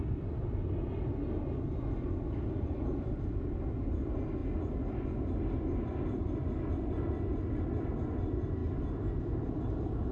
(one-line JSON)
{"title": "Oliphant St, Poplar, London, UK - RHG #1", "date": "2018-01-11 15:10:00", "description": "Recorded with a pair of DPA 4060s and a Marantz PMD661.", "latitude": "51.51", "longitude": "-0.01", "altitude": "4", "timezone": "Europe/London"}